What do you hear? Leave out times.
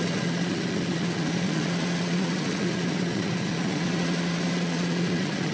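Heat pump running in cooling mode: a steady low hum from the compressor over an even rush of air from the fan, unchanging throughout.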